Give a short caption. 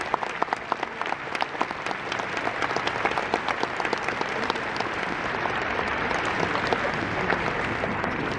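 Large stadium crowd applauding.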